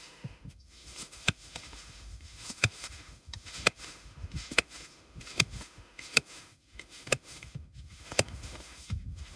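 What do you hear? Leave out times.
Hoof knife paring a horse's hoof.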